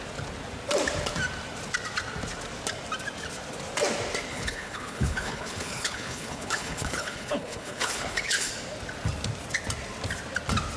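Badminton rally: sharp racket strikes on the shuttlecock at irregular intervals, mixed with short squeaks of court shoes on the hall floor.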